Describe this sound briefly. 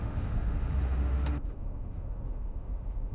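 Steady cab-interior drone of a 1993 Dodge W250's Cummins turbo-diesel straight-six and road noise while cruising.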